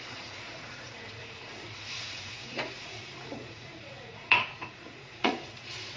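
A cooking utensil knocking against a stainless steel pan of chicken in a cream sauce as stirring begins: three sharp clinks, the loudest about four and a half seconds in, over a steady low hiss from the simmering pan.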